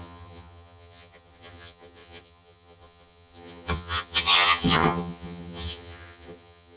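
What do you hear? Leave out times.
Parts of a dismantled electric water pump being handled and pried apart by hand and with a tool: irregular knocks, clicks and rattles of hard plastic and metal.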